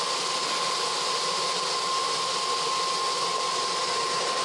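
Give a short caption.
Gas hissing as it burns at a ring of brass multi-jet burners fed with an HHO gas, hexane and compressed-air mix.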